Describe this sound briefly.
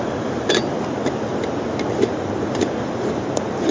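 Wood campfire crackling, with a dozen or so sharp, irregular pops over a steady background hiss.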